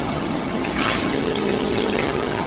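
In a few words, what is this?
palette knife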